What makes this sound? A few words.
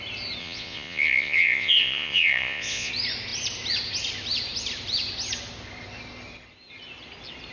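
birds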